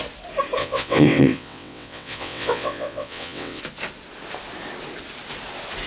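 Hens clucking softly, with short low clucks in two brief bouts, one near the start and one about halfway. A person laughs once, loudly, about a second in.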